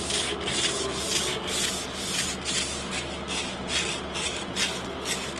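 Wooden whip handle with a polyurethane finish being hand-sanded with 220-grit sandpaper in quick back-and-forth strokes, about two to three a second. The sanding scuffs the finish rough so the plait will grip.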